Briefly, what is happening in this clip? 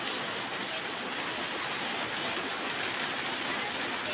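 Steady rain falling, an even hiss that goes on without a break.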